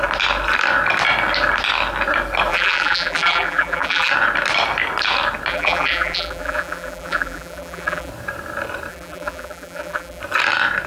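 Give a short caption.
Wooden balls rolling along a wooden marble-run track and circling in a wooden funnel bowl: a continuous rolling rumble with frequent clacks as the balls knock against each other and the track.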